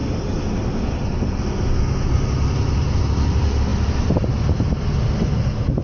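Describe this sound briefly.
Bus engine and road noise heard from inside the moving bus: a continuous low drone with rumble and wind noise.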